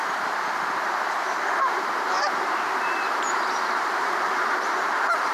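Canada geese honking: three short honks, about one and a half seconds in, again half a second later, and a louder one near the end, over a steady background hiss.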